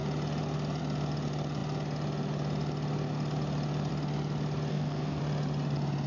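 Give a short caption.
Self-propelled forage harvester running under load while chopping standing maize, with the tractor hauling the trailer alongside: a constant machinery drone with a strong steady hum.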